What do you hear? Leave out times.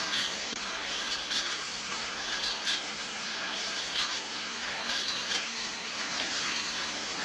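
Bottle-filling and capping machinery on a spirits bottling line running, with a steady machine hum and irregular clattering and clinking of glass bottles.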